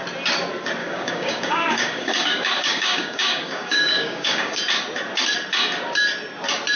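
Blacksmiths' hand hammers striking hot steel on anvils: a run of sharp, ringing blows that settles into a quick steady rhythm of about two to three strikes a second from midway on.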